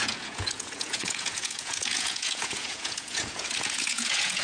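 Footsteps pushing through dry brush: dead twigs and branches snapping and crackling underfoot and against the legs, a run of sharp snaps that grows thicker near the end.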